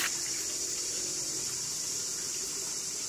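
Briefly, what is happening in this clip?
Steady high-pitched insect chorus throughout.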